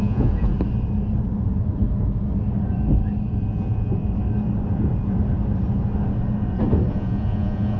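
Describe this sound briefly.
Passenger train running on the rails, heard from on board: a steady low rumble.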